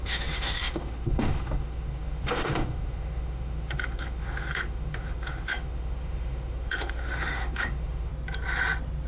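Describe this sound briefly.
Allen key and bracket hardware working on the metal housing of an LED light bar while the mounting brackets are fitted: scattered metallic clicks, taps and short scrapes.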